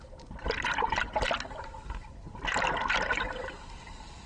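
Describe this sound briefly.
Scuba diver breathing through a regulator underwater.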